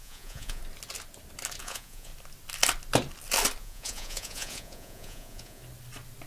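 Foil wrapper of a 2024 Topps Series 1 baseball card pack being torn open and crinkled: a run of crisp tearing and crackling noises, loudest about two and a half to three and a half seconds in.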